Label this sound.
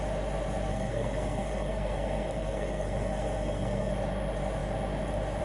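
sliding chalkboard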